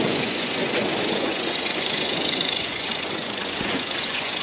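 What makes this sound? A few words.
boat motor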